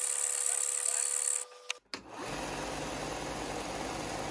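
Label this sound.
disc sander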